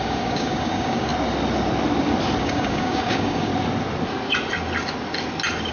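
Oyster knife being worked between the halves of a large rock oyster's shell, which is hard to open. In the second half come several sharp clicks and scrapes of the metal blade on the shell, over a steady hum with a faint whining tone.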